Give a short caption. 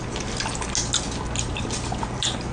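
Metal spoon scooping the flesh of a very cold golden kiwi out of its skin.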